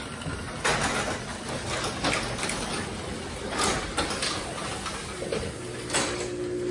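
Chamberlain RJO20 wall-mounted direct-drive garage door opener lowering an aluminium-and-glass sectional door, which the owner calls super quiet. The rolling of the door in its tracks brings scattered light clicks over a low motor hum, and all of it cuts off suddenly just before the end as the door closes.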